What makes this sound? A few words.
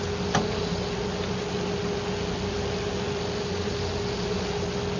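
machine hum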